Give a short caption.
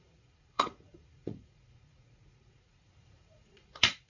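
Sharp clicks of a glass perfume bottle's spray nozzle being pressed back on and its cap set in place.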